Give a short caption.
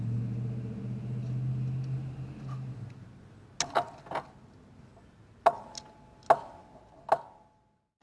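Ratchet strap buckle being released to let tension off a wire fence.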